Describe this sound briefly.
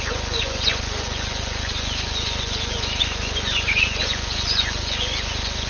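Bush ambience at dusk.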